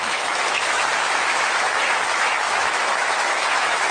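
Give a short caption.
An audience applauding, with steady clapping throughout.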